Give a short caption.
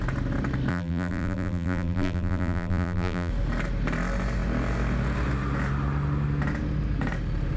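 Yamaha RX-King two-stroke single running under way through its Packing Power standard-style exhaust, its note holding steady for stretches and shifting with the throttle.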